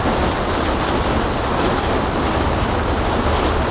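Rain falling on city streets: a steady, even hiss with faint scattered drop ticks over a low rumble.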